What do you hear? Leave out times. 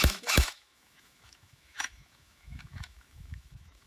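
Gunfire: a submachine gun fires three shots in quick succession.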